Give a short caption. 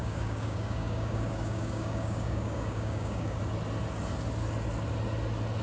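Steady machine running at constant speed: a loud, unchanging low hum with fainter higher tones over a noisy rush.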